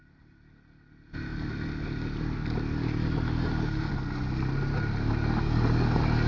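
ATV engine running hard under load as the quad climbs over rocks, coming in suddenly and loud about a second in after a quiet start and growing slowly louder.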